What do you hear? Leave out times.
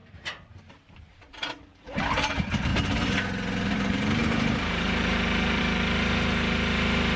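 Centurion 3250 portable gasoline generator being started: a few knocks and clatters.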